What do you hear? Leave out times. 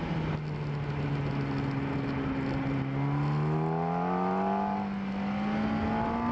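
Yamaha R1 superbike's inline-four engine under hard acceleration, heard from an onboard camera.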